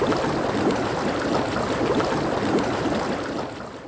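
Bubbling, rushing water, steady, fading out near the end.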